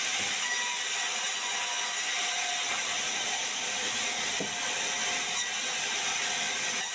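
Large stationary sawmill band saw running and cutting timber fed across its table: a loud, steady, mostly high-pitched noise with faint steady tones running through it.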